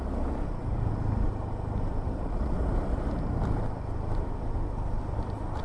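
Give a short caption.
Steady rumble and road noise of a motor vehicle travelling along a road, with a few scattered clicks and rattles.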